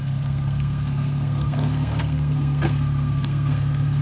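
Lifted Jeep Cherokee XJ's engine running steadily at low revs as it crawls down a rocky slope, with a faint steady high whine over it. A few sharp knocks come in the middle.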